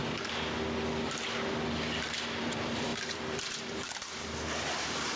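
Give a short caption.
Steady machinery hum of an indoor ski hall, two steady tones over a low drone.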